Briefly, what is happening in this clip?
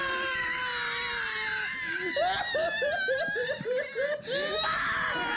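A person laughing: a long, high, slowly falling squeal.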